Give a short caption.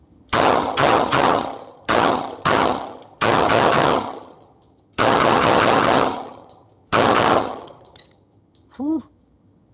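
Archon Type B 9mm pistol fired in short strings of two to five quick shots, about a dozen in all, each shot ringing off the concrete walls of an indoor range.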